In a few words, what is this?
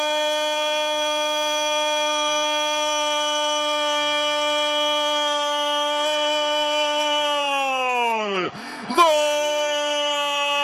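commentator's voice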